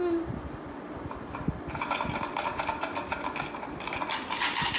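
Rapid plastic clicking and rattling from a hand-held toy being worked, starting about two seconds in and growing denser and louder toward the end.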